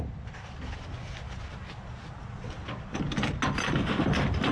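Hard plastic DeWalt tool case being handled and opened on a pickup's bed: a quick run of clicks and knocks about three seconds in, as the case is worked open.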